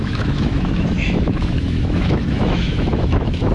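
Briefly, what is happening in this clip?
Jet ski running slowly in gear, with water rushing and splashing along the side of the hull where a barracuda is held in the flow to revive it. Steady throughout.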